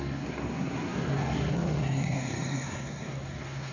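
A motor vehicle's engine running with a steady low hum that grows louder to a peak about two seconds in and then fades away.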